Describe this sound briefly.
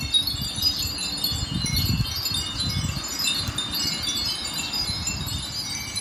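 Dozens of Japanese furin wind bells tinkling in the breeze, a dense, continuous wash of overlapping high, light rings.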